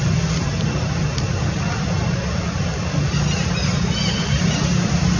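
A steady low rumble, with a few faint high chirps about three to four seconds in.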